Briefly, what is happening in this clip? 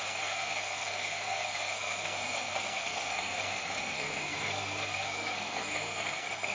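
Electric burr coffee grinder switched on and running steadily, grinding coffee beans with a high whine over a rough grinding noise.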